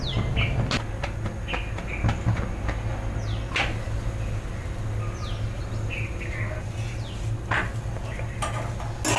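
Kitchen utensils knocking and clacking while a roti is rolled out and cooked on an iron tawa over a gas burner: a few separate sharp knocks, the loudest a quick double clack a little before the end. A bird's short falling chirps sound faintly now and then between them.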